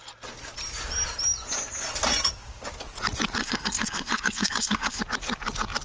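Rapid, regular clicking, about six a second, starting about two and a half seconds in, from the engine bay of a military truck's diesel that has run out of fuel and is being primed and turned over to restart it.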